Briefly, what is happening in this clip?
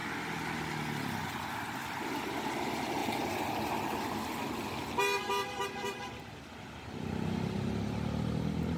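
Vehicles passing on a wet road.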